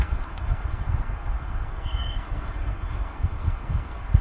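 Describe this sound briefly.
A few hollow knocks and clacks of a steamed wooden stick being worked against the grooved rollers and frame of a metal stick-straightening jig, over a low, uneven rumble.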